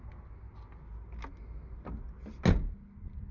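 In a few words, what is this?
car door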